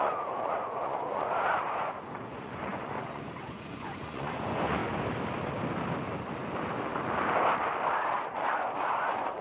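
Wind rushing and buffeting over the microphone while moving along a dirt track, a continuous rumbling noise that swells and dips, dropping a little about one and a half seconds in and loudest from about four and a half to seven and a half seconds in.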